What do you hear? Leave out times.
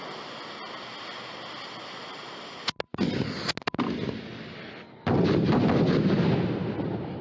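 A lit fuse on a rack of 1.75-inch titanium salute shells hisses steadily.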